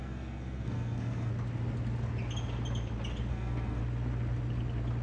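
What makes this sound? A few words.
excavator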